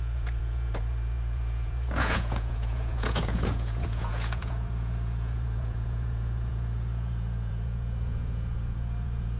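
Kubota L4701 tractor's diesel engine running steadily as it pushes over a wooden shed. About two seconds in, the shed's timbers crack and splinter in a quick run of snaps lasting a couple of seconds.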